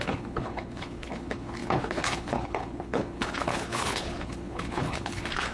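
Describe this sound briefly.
Clear plastic wrap crinkling and crackling as a trading card box is unwrapped by hand, in many small irregular crackles.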